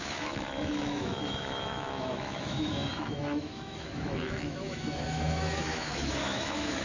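Electric Align T-Rex 700E DFC radio-controlled helicopters flying aerobatics: a brushless 800MX motor and rotor whine that keeps rising and falling in pitch as throttle and blade pitch change.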